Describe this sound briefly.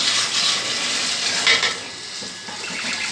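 A steady rushing noise, with a few sharp clicks and knocks scattered through.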